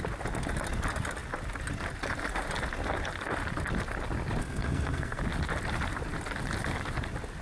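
Mountain bike rolling fast down a loose rocky trail, heard from an onboard camera: tyres crunching over stones with many sharp clicks and rattles from the bike, over a steady low rumble.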